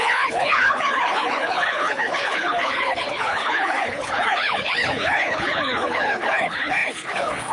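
A crowd of men and women shouting and arguing over one another, loud and without a break.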